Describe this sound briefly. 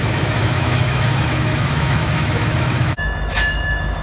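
A Norfolk Southern freight locomotive passes close by with a heavy rumble and rush.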